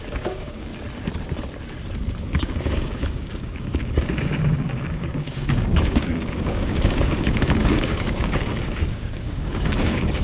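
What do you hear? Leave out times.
Mountain bike riding down a dirt flow trail: steady tyre and wind noise with frequent rattles and clicks as the bike goes over bumps and roots.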